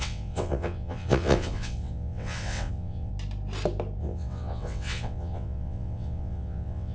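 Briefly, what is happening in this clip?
Plastic central-lock door actuators being set down on a tabletop.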